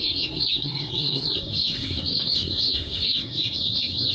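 A brood of baby chicks peeping: a continuous stream of high, overlapping peeps, several a second.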